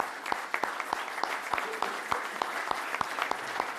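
Audience applauding in a large hall, with one set of sharp claps standing out above the rest at about three a second.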